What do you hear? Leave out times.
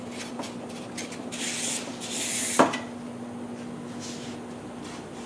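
Expanded-polystyrene foam buckets and spacer pieces being handled and slid onto a metal conduit pole.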